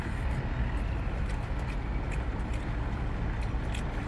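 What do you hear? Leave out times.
Steady low engine rumble, like a motor idling, running through with little change, with scattered light clicks over it.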